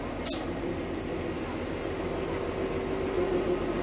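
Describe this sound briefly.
KSR ZDM-3 narrow-gauge diesel-hydraulic locomotive idling at a standstill.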